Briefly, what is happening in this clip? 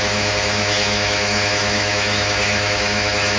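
Pressure washer running steadily, its jet of water hissing as it sprays over an outboard engine block.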